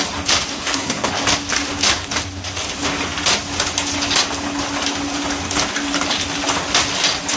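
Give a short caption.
Skipjack tuna being jerked aboard on poles and slapping onto the deck of a pole-and-line fishing boat: many irregular sharp smacks and flapping. Under them runs a steady hiss of water spray along the hull and a constant hum from the boat's engine.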